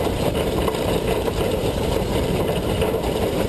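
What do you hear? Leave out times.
Narrow-gauge steam locomotive 487 running along the track, heard from a camera at its headlight: a loud, steady rush of wind and rumble of the running gear, with no distinct exhaust beats.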